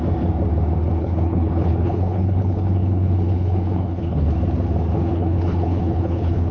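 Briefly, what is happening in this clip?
Engine of an aluminium gillnet fishing boat running steadily underway, a loud low drone that dips briefly a couple of times.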